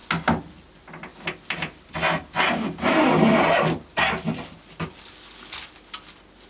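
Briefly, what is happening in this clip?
Stanley No. 72 chamfer plane cutting a chamfer along a wooden table leg.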